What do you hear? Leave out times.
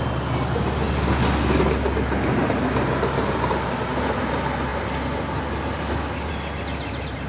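A passing road vehicle.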